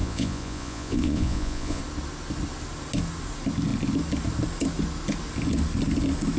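Typing on a computer keyboard: quiet, irregular key clicks.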